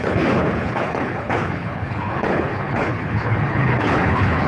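Fireworks going off: several sharp bangs about a second apart over a continuous din of street noise.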